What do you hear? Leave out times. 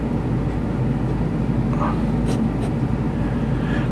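Pencil lead scratching on drawing paper as short lines of a rectangle are sketched, a soft steady scratch with a few faint sharper strokes.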